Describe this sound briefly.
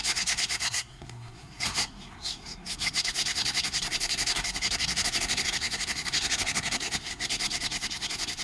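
Hand-drill friction fire: a wooden spindle spun rapidly back and forth between the palms, rubbing in the notch of a willow hearth board.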